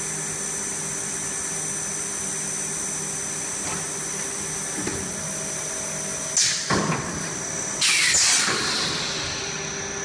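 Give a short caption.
HDPE bottle extrusion blow moulding machine running with a steady hum and several steady tones.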